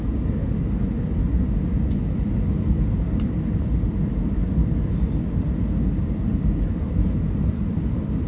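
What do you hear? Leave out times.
Airliner cabin noise on the landing approach: the steady low roar of the jet engines and the air rushing past the fuselage, heard from inside the cabin.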